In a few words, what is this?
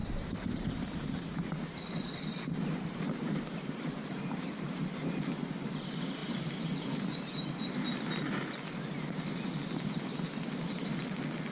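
birdsong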